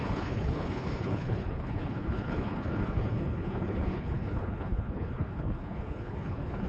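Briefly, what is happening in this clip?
Snowmobile running steadily at trail speed from the rider's seat: a constant engine drone with a faint whine, mixed with the rushing noise of the track and skis on packed snow.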